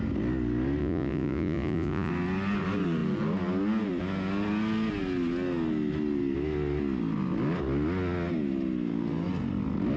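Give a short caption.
Motorcycle engines, recorded on the bikes themselves. First a Coolster 125 pit bike's small single-cylinder engine pulls up through the revs.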